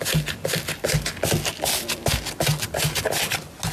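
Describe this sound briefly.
Hands squeezing and poking slime: dense, fast crackling and popping from air pockets in the slime.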